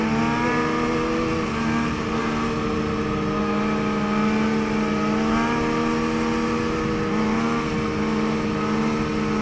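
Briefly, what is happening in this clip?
Motorcycle engine running at fairly steady high revs, its pitch drifting slowly.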